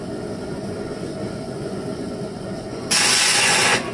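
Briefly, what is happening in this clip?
Tack welding with a Miller Multimatic 200 welder.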